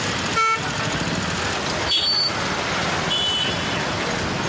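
City road traffic with motorcycle engines running, a steady rumble. A short horn toot sounds about half a second in, and brief high-pitched beeps come twice later.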